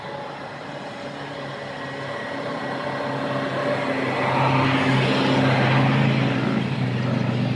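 A small engine running with a steady hum, growing louder to a peak about five or five and a half seconds in and then fading.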